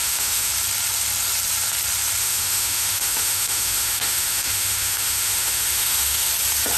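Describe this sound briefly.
Diced onion and tomato sizzling in hot oil in a non-stick pan, a spatula stirring through them with scattered light clicks and scrapes against the pan.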